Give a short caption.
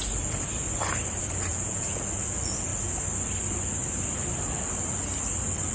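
Steady, high-pitched drone of a forest insect chorus.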